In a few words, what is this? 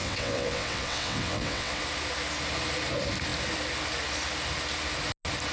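comms channel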